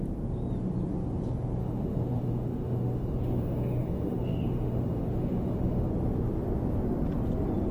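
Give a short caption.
Low rumbling drone of a horror-film score, with faint steady low tones under a rushing hiss, swelling steadily louder as it builds tension.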